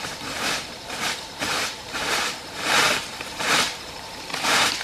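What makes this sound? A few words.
digging tool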